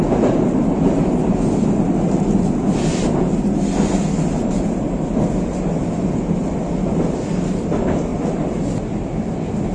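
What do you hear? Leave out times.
Moskva 2020 metro train running through the tunnel, heard from inside the passenger car: a steady, loud running noise of wheels and traction gear, mostly low in pitch, with a few sharp rail clicks.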